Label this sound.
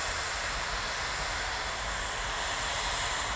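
steam train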